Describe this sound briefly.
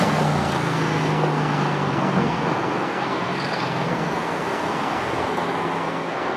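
Mercedes-AMG GT S twin-turbo V8 and other sports cars driving past one after another.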